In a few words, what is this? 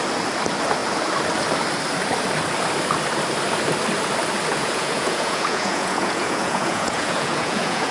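stream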